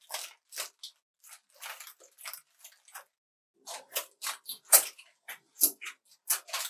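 Close-miked eating of a fried chicken burger: a run of short, sharp crunches from biting and chewing, sparse at first and coming thicker about four seconds in, the loudest crunch at about five seconds.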